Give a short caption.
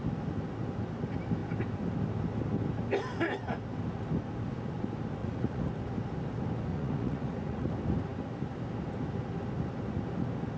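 Steady road and engine noise inside a moving car's cabin, with a faint steady hum.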